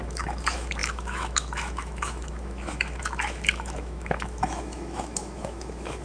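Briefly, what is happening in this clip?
Close-miked chewing of juicy watermelon chunks from a bowl of watermelon hwachae: wet crunches and mouth clicks, bite after bite, over a steady low hum.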